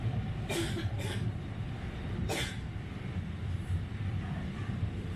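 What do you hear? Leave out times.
Kinki Sharyo SLRV light-rail car running along the track, heard from inside: a steady low rumble.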